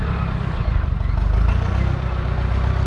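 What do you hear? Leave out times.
An old forklift's engine running under load while it lifts and carries a truck. The engine revs up and down.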